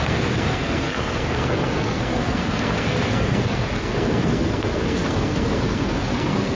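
Steady hiss of rain, with wind rumbling unevenly on the microphone.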